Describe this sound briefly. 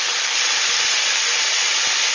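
Diced hare meat sizzling in oil in a nonstick frying pan on a propane camp stove: a steady, even hiss.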